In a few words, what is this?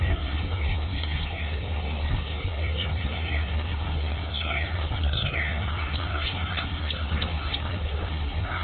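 birds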